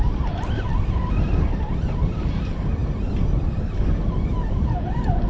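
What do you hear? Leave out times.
Wind buffeting the microphone in a steady low rumble, with faint wavering tones in the background.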